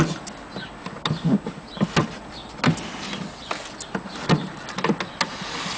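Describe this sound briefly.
Irregular wooden knocks and clunks from the wooden case of an antique Singer hand-crank sewing machine being handled, about nine in all.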